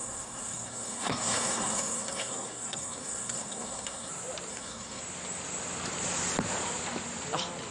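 An iron strikes a golf ball with one sharp click about a second in, over a steady high-pitched chirring of insects. A second sharp click comes near the end.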